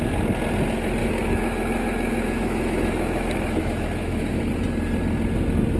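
PistenBully snow groomer's diesel engine idling steadily.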